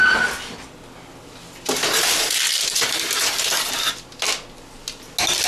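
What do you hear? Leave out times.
Metal kitchenware clatter and scraping as a baking sheet is picked up and handled, with a sharp clunk and further metal clatter as the oven door is opened and the tray is put into the oven.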